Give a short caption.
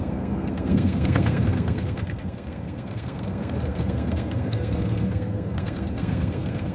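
City bus engine and road noise heard from inside the cabin while driving: a steady low rumble.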